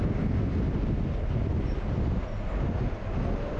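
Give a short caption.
Can-Am side-by-side's engine running under load while driving across sand, heard from inside the open cab. Its pitch rises and falls several times with the throttle, over a steady low rumble and rush of noise.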